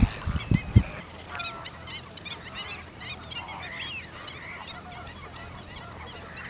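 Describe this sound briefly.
Flock of greater flamingos calling: a constant chatter of many overlapping, goose-like honks.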